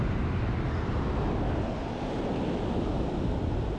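Wind buffeting the microphone over the steady rush of ocean surf breaking on the beach.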